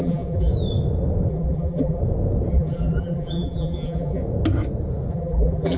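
A steady low rumble of background noise, with small birds chirping twice, about a second in and again around three seconds in, and two sharp clicks near the end.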